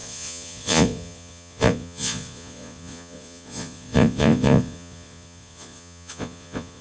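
Knocks and taps on a CRT monitor's cabinet: a loud knock about half a second in, another a second later, a quick run of three about halfway, then a few light ticks near the end.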